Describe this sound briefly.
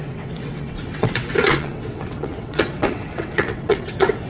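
Scattered plastic clicks and knocks as the lid and motor top of a small yellow electric blender are fitted onto its jar.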